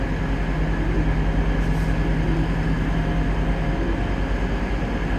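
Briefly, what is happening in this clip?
Class 156 and Class 158 diesel multiple unit running as it draws into the platform: a steady low rumble with a few held engine tones above it.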